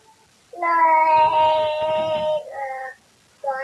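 Three high-pitched, drawn-out calls: a long, fairly steady one starting about a second in, a short one near three seconds, and a brief one rising in pitch at the end.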